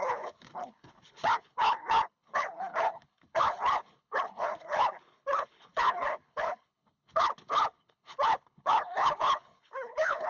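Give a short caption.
Pit bull puppy barking and yipping in rapid, loud bursts at the moving windshield wipers, with brief pauses, and sharp clicks among the barks.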